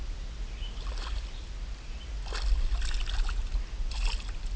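A hooked smallmouth bass splashing at the surface as it is brought in and lifted from the water, in several splashes about a second in, around the middle and near the end, over a steady low wind rumble on the microphone.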